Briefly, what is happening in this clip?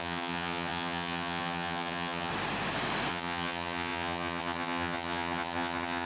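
Small waterfall cascading over mossy rocks.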